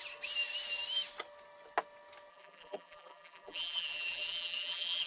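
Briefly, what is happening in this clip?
Handheld power tool working MDF in repeated bursts with a wavering high whine.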